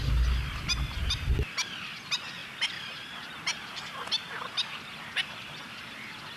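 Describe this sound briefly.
Waterbirds calling in a wetland: a scatter of short, high calls and chirps.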